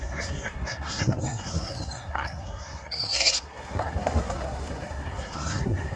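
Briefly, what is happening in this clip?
A flock of mallard ducks quacking and gulls calling, many short calls overlapping, with a low rumble underneath.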